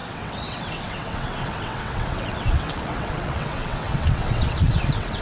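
Small songbirds calling in faint, high chirps, ending in a quick run of repeated notes near the end. Low, irregular rumbling bumps run underneath and are loudest near the end.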